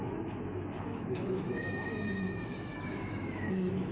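Newborn baby's first cry just after birth: one long wail starting just over a second in, easing down in pitch near the end.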